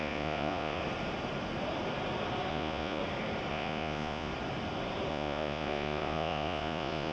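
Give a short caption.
Steady hum of a W7 series Shinkansen standing at the platform with its doors open, under the echoing noise of the station hall.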